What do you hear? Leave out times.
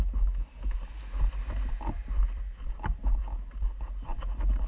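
Paddle strokes swishing and splashing in calm sea water, in repeated pulses, over a steady low rumble with frequent light knocks.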